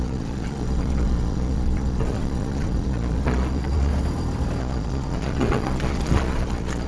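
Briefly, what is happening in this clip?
JCB 3CX backhoe loader's diesel engine running steadily while the backhoe bucket digs and drags through a heap of broken bricks and timber, with irregular clattering knocks of rubble scraping and tumbling.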